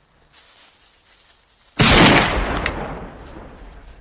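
A joke potato cannon (a bored-out potato on a wooden stand, charged with match heads) firing: one loud bang about two seconds in, its rumble dying away over the next two seconds. A faint hiss comes before it.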